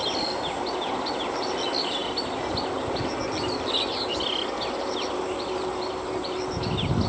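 Birds calling steadily, a dense run of short, high, downward-slurred chirps several times a second. About six and a half seconds in, the low rhythmic clatter of an approaching EMU train's wheels begins to rise beneath them.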